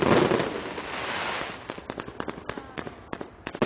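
Fireworks display: aerial shells bursting overhead, with loud bangs at the start and again near the end, a hissing crackle between them, and a quick run of sharp cracks in the second half.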